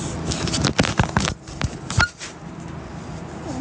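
Handling noise from fingers on the phone over its microphone: a run of rubs, crackles and knocks in the first half, the sharpest knock about two seconds in, then quieter.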